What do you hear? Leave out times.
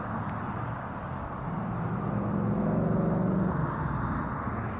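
Wind rushing over the camera microphone, with a steady low engine hum underneath.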